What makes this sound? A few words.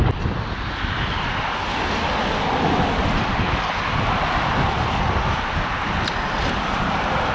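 wind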